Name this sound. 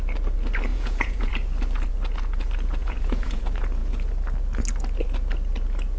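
chewing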